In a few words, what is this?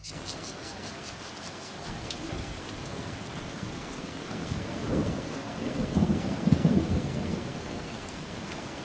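rain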